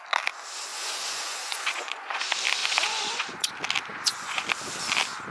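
Footsteps of a person walking over rough grassy ground, with irregular clicks and crackles and a rustling that grows louder.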